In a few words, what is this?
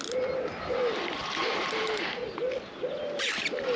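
animal calls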